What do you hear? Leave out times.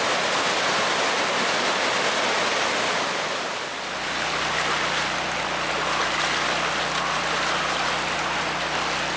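Flood-swollen river rushing loudly over rapids.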